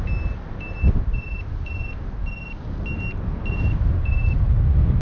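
Paragliding variometer giving its climb tone: about eight short beeps roughly twice a second, pitch edging up then dropping, signalling rising air, stopping about four and a half seconds in. Under it a steady rumble of wind on the microphone, louder near the end.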